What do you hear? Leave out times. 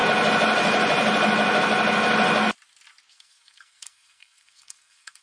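Metal lathe running with a steady whine of several tones while a carbide-insert tool turns down the spinning spindle blank.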